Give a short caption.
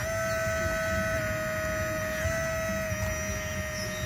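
Hydraulic pump of an RC Cat 336D excavator whining steadily at one pitch, dipping briefly a couple of times as the hydraulics take load.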